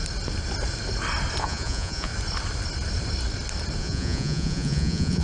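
Night ambience of crickets chirping steadily over a low rumble, with a few faint crackles from the campfire. Near the end a loud, steady low drone comes in.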